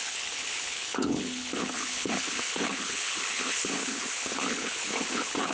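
Sauce and seasonings sizzling in a hot metal wok while a metal spatula stirs them: one sharp knock of the spatula on the wok about half a second in, then repeated scraping strokes against the wok with a steady sizzle underneath.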